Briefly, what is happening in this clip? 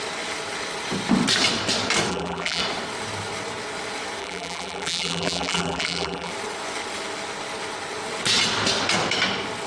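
Enclosed fiber laser marking machine with conveyor belt running with a steady hum.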